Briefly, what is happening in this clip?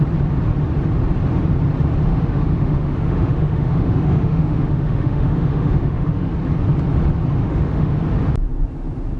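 Steady rumble of a car driving at highway speed, heard from inside the cabin: tyre and engine noise.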